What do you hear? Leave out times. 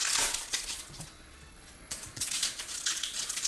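Hockey card pack wrappers crinkling and tearing as packs are ripped open and cards handled, in about seven short bursts of crinkling separated by quieter gaps.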